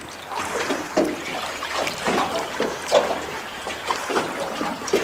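Small waves lapping and trickling against the side of a drifting boat, with scattered faint ticks and knocks at irregular moments.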